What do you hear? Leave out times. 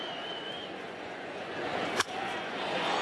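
Ballpark crowd noise.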